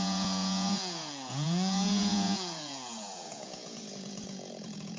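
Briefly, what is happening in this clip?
Two-stroke chainsaw cutting tree roots down in the soil of a trench.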